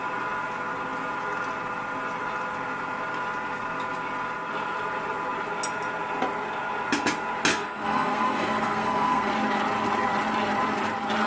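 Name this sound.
stand mixer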